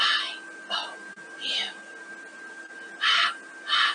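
A woman whispering a chant in short breathy syllables, about five of them, the two near the end loudest.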